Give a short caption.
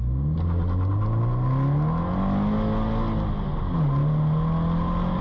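Flat-four engine of a Subaru BRZ / Scion FR-S / Toyota GT86 heard from inside the cabin while driving.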